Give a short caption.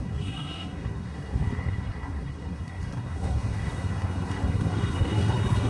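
Auto rickshaw running along a town street, heard from the passenger seat.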